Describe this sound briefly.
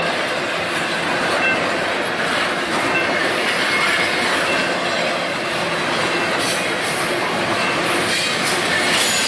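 Double-stack container freight train rolling past close by, a steady loud rush of wheels on rail.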